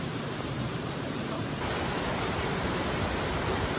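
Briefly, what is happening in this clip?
Mountain stream rushing over rocks and small cascades: a steady hiss of running water, changing abruptly in tone a few times.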